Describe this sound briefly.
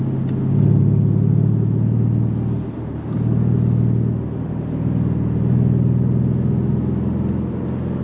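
Jaguar XFR's supercharged 5.0-litre V8 running under way.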